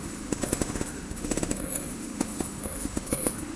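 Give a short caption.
Trials motorcycle engine running under load, revving up and dropping back repeatedly as it is ridden over dirt and rocks.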